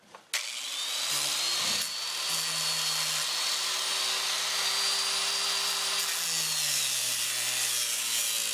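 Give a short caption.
Angle grinder cutting through a KX250 dirt bike's steel drive chain.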